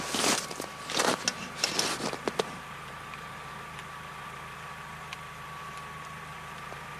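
A few short rustling, crunching noises in the first couple of seconds, then a steady low mechanical hum with a thin, high, steady whine.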